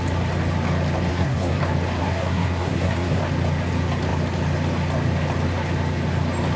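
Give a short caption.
Steady rain falling in woodland, with scattered faint raindrop ticks over a constant low hum.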